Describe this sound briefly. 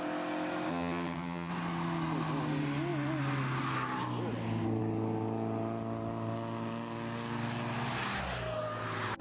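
Street-racing cars driven hard on a mountain road, engine notes falling in pitch as they pass close, with a brief wavering tire squeal and a rush of passing noise.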